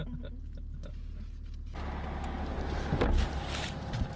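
Steady low hum inside a Chevy Silverado pickup's cab, with a few light clicks. About one and a half seconds in, a wash of outdoor noise suddenly comes in and stays, with a louder rustle a little later.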